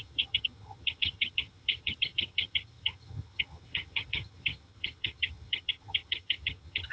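Stylus tip tapping on an iPad's glass screen while handwriting: an irregular run of light ticks, about five a second, with short pauses between words.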